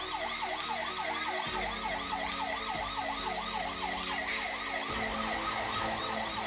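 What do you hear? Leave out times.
Emergency vehicle sirens on a fast yelp.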